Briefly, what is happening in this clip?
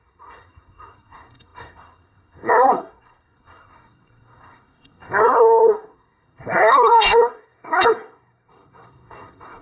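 Bluetick coonhound baying.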